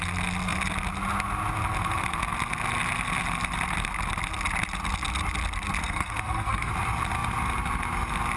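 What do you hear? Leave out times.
Racing kart engine running hard on track, its pitch rising and falling again and again as the driver accelerates and lifts through the corners, over a constant rumble.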